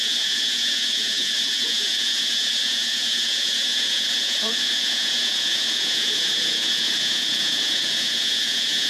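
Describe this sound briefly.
Steady, unbroken high insect drone.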